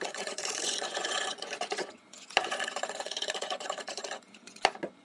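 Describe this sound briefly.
Wire whisk beating a thick half-chalk ground mixture in a metal pot.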